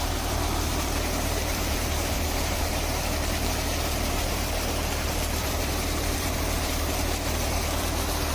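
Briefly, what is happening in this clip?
Tractor diesel engine running steadily under load, driving a 4x4 self-priming water pump through its PTO and a double belt pulley, with a steady rush of water jetting from the pump's outlet pipe.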